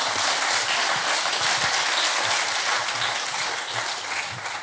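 Audience applauding: dense clapping that holds steady, then thins out and fades near the end.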